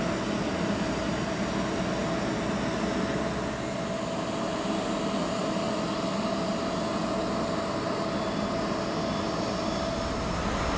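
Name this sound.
airport ground equipment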